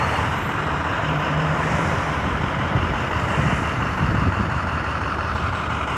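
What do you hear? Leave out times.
City bus heard from inside while riding: engine running and road noise.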